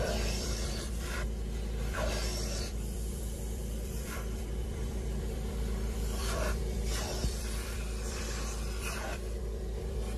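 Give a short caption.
Carpet extractor's vacuum motor running steadily while its upholstery nozzle is drawn across a cloth car seat.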